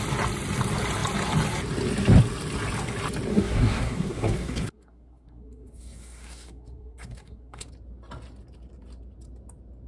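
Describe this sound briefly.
Tap water running onto spring cabbage leaves as they are rubbed clean by hand in a bowl in a steel sink.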